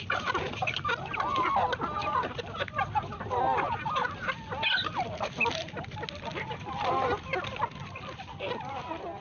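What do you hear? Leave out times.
Several chickens clucking busily and without a break, with scattered sharp clicks.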